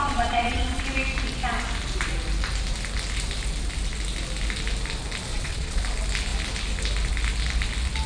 Yilan Station, Yilan City - In the station platform
In the station platform, Rainwater
Sony PCM D50+ Soundman OKM II